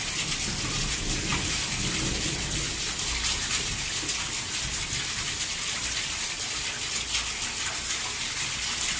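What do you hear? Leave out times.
Heavy rain pouring down on a street, a steady hiss with a low rumble underneath.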